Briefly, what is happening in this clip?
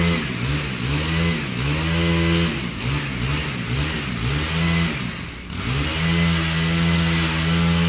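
Chainsaw running at high speed.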